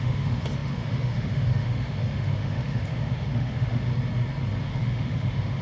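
Kitchen range hood fan running with a steady low hum, with a few light clicks of metal tongs against the frying pan as spaghetti is lifted out.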